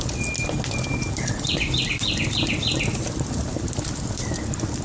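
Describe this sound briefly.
Wood fire crackling over a steady low rumble, with songbirds chirping and trilling on and off throughout.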